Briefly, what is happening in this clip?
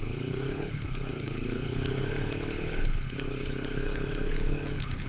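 Kawasaki Ninja 300's parallel-twin engine accelerating and shifting up through the gears.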